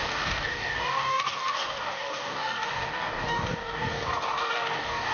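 Several electric RC racing boats running flat out, their motors whining at overlapping pitches that glide up and down as the boats throttle through the turns around the buoys.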